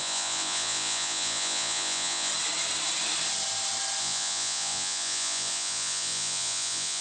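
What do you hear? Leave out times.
Belt grinder's electric motor, speed-controlled by a variable frequency drive, spinning up from a start and running steadily with a high whine and belt hiss.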